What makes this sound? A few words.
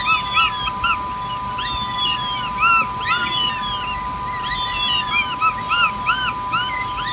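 goshawk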